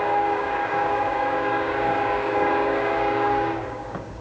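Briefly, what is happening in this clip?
CSX freight locomotive's air horn sounding a chord in long blasts, with two brief breaks, as the train approaches.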